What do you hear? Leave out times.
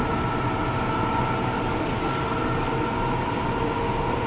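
Inside a car of an MTR Kwun Tong Line M-train electric multiple unit running through the line: a steady rumble of wheels and running gear.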